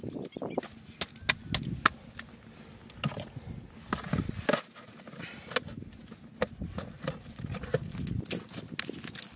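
Hands working wet mud around a plastic basket and crate set in a pit: irregular wet slaps and squelches of mud, with many sharp clicks and knocks of plastic.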